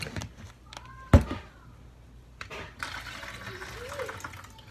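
Hot water being poured off a bowl of microwaved noodles, a steady pour over the last two seconds or so. A sharp knock about one and a half seconds in.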